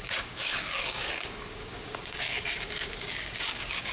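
Paper tear-off seal strips being pulled from an iPhone box: a few short ripping sounds in the first second and a half, then light clicks of fingers on the cardboard.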